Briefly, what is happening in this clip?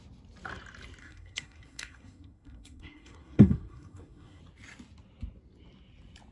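Blended watermelon juice pouring and dripping from a blender jar into a plastic ice-lolly mould, with light plastic clicks.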